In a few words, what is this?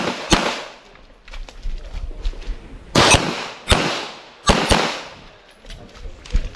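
handgun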